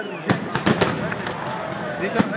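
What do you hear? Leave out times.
Fireworks going off in quick succession: a steady run of sharp bangs and crackles that keeps going throughout, with people's voices close by between the reports.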